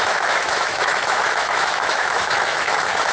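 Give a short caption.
A large crowd applauding, many hands clapping steadily.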